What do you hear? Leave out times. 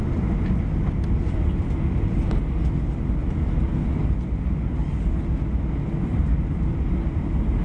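Cabin noise of an Airbus A320 taxiing: a steady low rumble from the engines at taxi power, with a faint steady hum and a few light clicks.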